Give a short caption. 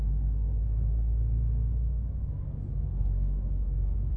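In-cab sound of a MAN TGX 18.470 truck on the move: the 12.4-litre straight-six diesel's steady low drone under road and tyre noise. The drone swells and eases a few times as the engine load changes.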